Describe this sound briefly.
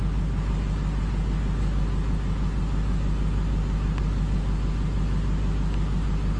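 Steady low drone of vehicle cabin noise, a constant engine and road rumble, with no change in level.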